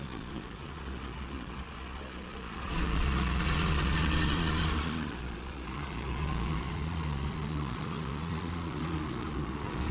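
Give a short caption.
Diesel engine of a Tata dump truck running as the truck pulls up close and moves past, its pitch rising and stepping as it is driven. A louder surge of engine comes late on, with a hiss over it.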